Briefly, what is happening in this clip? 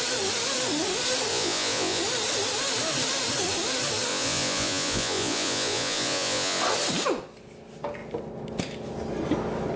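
Small air-powered 2-inch Roloc disc sander running, a steady high hiss as the disc sands down body filler (stopper).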